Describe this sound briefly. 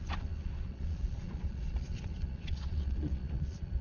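Paper CD booklet pages being turned and handled, with short rustles and small sharp clicks of a plastic jewel case.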